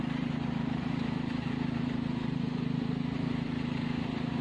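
A small engine running steadily, giving an even, low drone that does not change.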